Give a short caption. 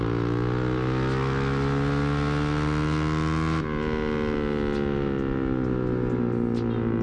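A small underbone motorcycle's engine heard from the rider's seat while riding, its pitch rising and falling with the throttle.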